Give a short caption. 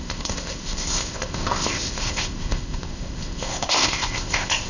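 Fitness-band retail box being opened and unpacked: scattered light clicks and scrapes of packaging.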